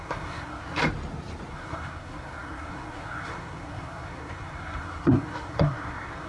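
A goat's hooves knocking on a hard plastic tub and boards: a light knock about a second in, then two louder thumps about half a second apart near the end as the goat steps up onto the tub.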